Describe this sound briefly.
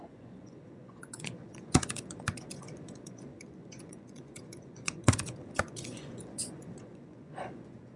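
Typing on a computer keyboard: faint, irregular keystrokes coming in short runs with pauses between them.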